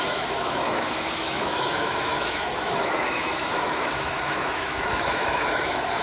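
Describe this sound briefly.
Handheld hair dryer with a concentrator nozzle running continuously, a steady rush of air with a faint steady tone, as it blows hair wound on a round brush.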